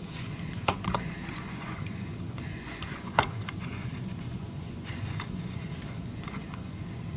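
Fingers squishing and picking at soft, half-dissolved dig-kit blocks in water in a glass dish, with a few sharp taps, the loudest about three seconds in, over a steady low hum.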